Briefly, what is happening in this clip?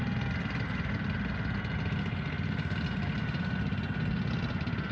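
M1A1 Abrams tanks' AGT1500 gas-turbine engines running, a steady high whine over a low rumble.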